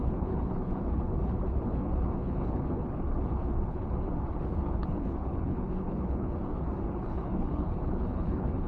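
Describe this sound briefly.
Car engine and road noise heard from inside the cabin.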